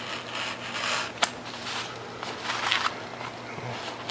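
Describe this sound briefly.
Hobby knife blade drawn through a sheet of 3 mm Depron foam with a paper template taped on top: an uneven scratchy rasp of the cut with a few sharp clicks as the blade catches and the paper is handled.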